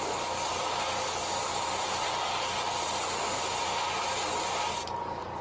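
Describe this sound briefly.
Airbrush spraying paint onto a fishing lure.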